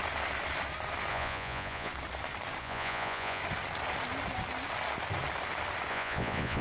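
Steady rain falling on muddy ground and puddles, an even hiss of patter. A low rumble comes in near the end.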